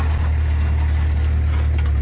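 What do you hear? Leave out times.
Case 580 Super L backhoe loader's diesel engine running steadily while its bucket scrapes and spreads loose laterite soil and stones, with irregular clanks and clinks of stone and metal throughout.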